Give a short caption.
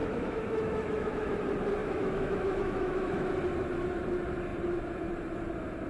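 Moscow metro train running from the inside of a car. The traction motors whine rising in pitch as it pulls away, it runs on more quietly with track noise.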